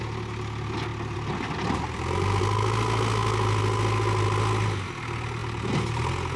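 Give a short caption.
JCB 3DX backhoe loader's diesel engine working.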